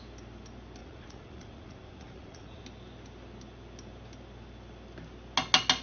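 A metal spoon tapping quickly about six times against a metal measuring teaspoon near the end, knocking ground ginger into a saucepan. Before that there is only a steady low hum with faint, regular light ticking.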